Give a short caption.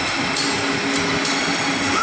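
UV flatbed printer running a print pass: a steady machine hum and whir.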